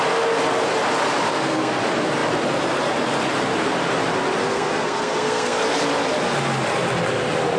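Several dirt-track stock car engines running together on the oval, a dense steady din with engine pitches gliding up and down as the cars lap and pass.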